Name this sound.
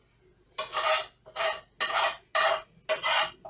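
frying pan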